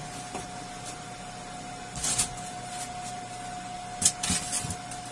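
BGA rework station running, a steady whine and hum while it heats a laptop motherboard, with a few light knocks and clicks about two seconds in and again from about four seconds in.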